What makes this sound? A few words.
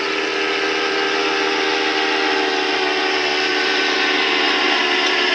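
motor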